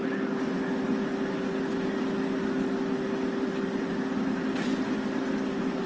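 A steady mechanical hum: two constant low tones over an even rushing noise, unchanging throughout.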